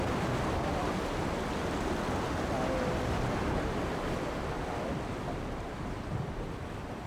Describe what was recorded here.
Sound wave, On the rocky coast, Abandoned military sites, Tourists, Zoom H6 +Rode NT4